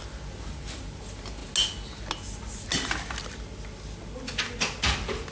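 Light clicks and taps from fingers and long nails handling a plastic nail tip on its stand, the sharpest about one and a half seconds in and another about a second later, over a low steady hum.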